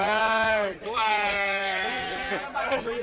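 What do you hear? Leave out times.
A young man's voice making two long, drawn-out vocal calls. The first swoops up and back down.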